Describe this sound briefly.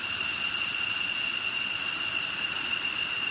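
Aircraft turbine engines running with a steady high-pitched whine over a rushing hiss, the pitch holding level throughout.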